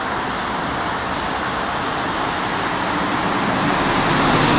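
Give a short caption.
Road traffic noise from buses and cars driving through a junction, mostly engine and tyre noise, with abrupt changes where the clips cut.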